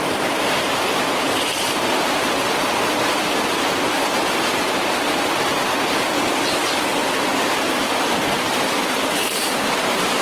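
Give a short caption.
A steady, even rushing hiss with a few faint clicks scattered through it.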